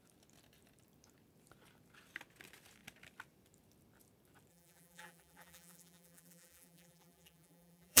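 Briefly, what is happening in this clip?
Close-miked eating of carbonara pasta with chopsticks: soft wet chewing throughout.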